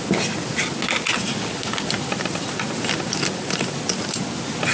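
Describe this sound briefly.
Small screwdriver turning out the screws of a plastic plug-in power supply case: light, irregular clicks and taps of the bit, screws and plastic.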